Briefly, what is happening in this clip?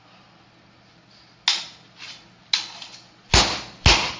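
A steel blade striking stainless-steel wire armguards.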